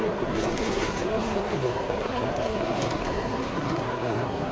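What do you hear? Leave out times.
Cabin sound of a New Flyer D60LFR articulated diesel bus: a steady engine and drivetrain hum, with whines that rise slowly in pitch.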